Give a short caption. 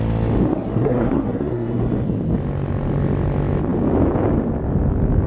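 Yamaha YS 125's single-cylinder four-stroke engine running through a LeoVince aftermarket exhaust, pulling on a climb, its pitch dropping and rising again a couple of times, with wind noise on the helmet-mounted microphone.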